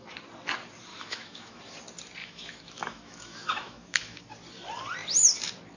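A young macaque gives one short, shrill squeal that rises sharply in pitch about four and a half seconds in. Before it come scattered small clicks and smacks.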